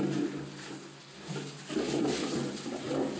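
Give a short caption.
Loud engine drone from a screed pump, with surging rushes of sand-cement mix arriving.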